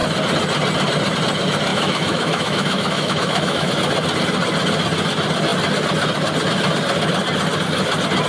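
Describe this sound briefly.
Combine harvester running steadily as it cuts and threshes paddy: engine and threshing machinery.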